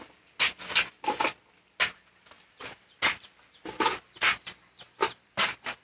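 Long-handled hoe chopping into and scraping dry, stony soil: a run of short, sharp strikes and scrapes, irregular, about two or three a second.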